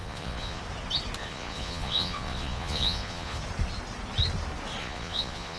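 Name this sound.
canary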